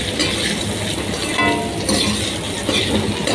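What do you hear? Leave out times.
Potato and cauliflower pieces sizzling in oil in a metal kadhai while a perforated metal ladle stirs them.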